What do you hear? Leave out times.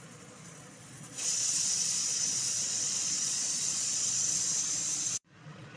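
Pressure cooker whistle blowing off steam.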